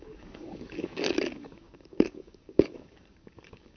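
A clear plastic lure box being handled and opened: rustling and rattling of plastic, then two sharp plastic clicks about half a second apart.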